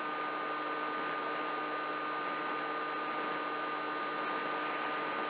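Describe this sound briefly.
Electric motor and pusher propeller of a Bixler foam RC plane whining steadily over rushing air, heard from its onboard camera.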